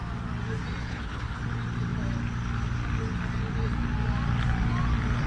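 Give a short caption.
Emergency-scene street noise.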